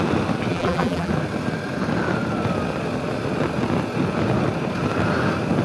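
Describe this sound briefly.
Riding noise from a BMW R 1250 GS motorcycle picked up by a helmet intercom microphone: a steady rush of wind over a muffled engine rumble. Faint rising and falling tones come and go.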